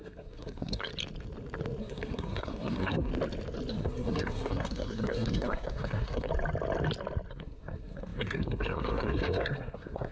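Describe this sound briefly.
Water sloshing and gurgling in irregular swells, with a few sharp knocks.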